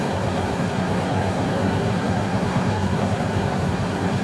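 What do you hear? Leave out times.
Miele Automatic 416 front-loading washing machine running with a steady electric hum.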